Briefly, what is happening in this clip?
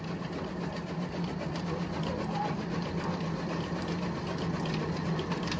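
Chaff cutter running steadily, with a fast, even clatter as green fodder stalks are fed in and chopped.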